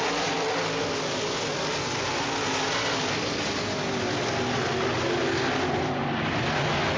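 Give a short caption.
Several dirt-track race cars running hard around a dirt oval: a loud, layered engine drone whose pitch wavers up and down as the cars go through the turns.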